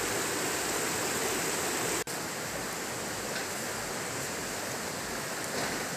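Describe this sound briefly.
Shallow rocky stream rushing over stones, a steady noise of flowing water that shifts abruptly in loudness and tone several times.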